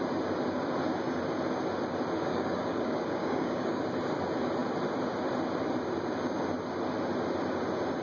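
Steady rushing noise inside a Boeing 737 cockpit on approach: airflow noise around the flight deck, even and unbroken.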